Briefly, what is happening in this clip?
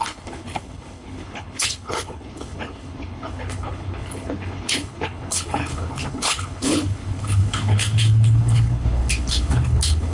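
Close-miked eating sounds: lip smacks, chewing and wet squishes of rice and curry being mixed and eaten by hand, as a string of short, irregular clicks and smacks.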